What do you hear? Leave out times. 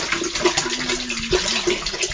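Water being poured into a cooking pot, the water for millet-flour dhindo.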